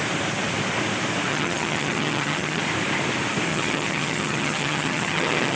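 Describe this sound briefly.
Engine-driven compost shredder running under load, with a loud steady noise as leafy branches are fed in and chopped, the shredded material spraying out of the outlet chute.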